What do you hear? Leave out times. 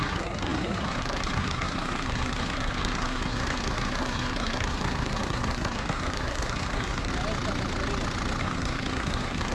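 VM four-cylinder turbodiesel engine of a classic Range Rover running steadily, just brought back to life on a borrowed battery after sitting in a scrapyard.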